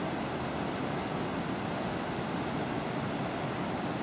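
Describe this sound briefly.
Waterfall pouring over a weir-like ledge and crashing into a churning, rocky pool: a steady, even rush of white water.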